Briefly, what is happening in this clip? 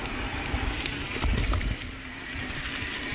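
Santa Cruz Tallboy mountain bike riding fast down a dirt trail: tyres rolling over dirt and rock with wind rushing over the camera microphone, the low rumble swelling in several louder surges.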